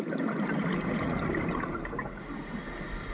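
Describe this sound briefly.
Scuba diver breathing through a regulator underwater.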